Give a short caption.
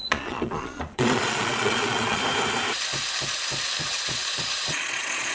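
Philips automatic espresso machine: a few clicks as its touch panel is pressed.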